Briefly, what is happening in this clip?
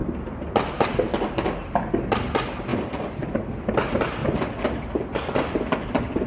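A rapid, irregular string of sharp bangs from celebratory gunfire and fireworks, many coming in quick clusters.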